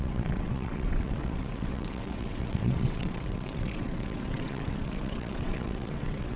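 Junior off-road racing karts running at speed on a dirt track: a steady, even engine noise from several karts at once.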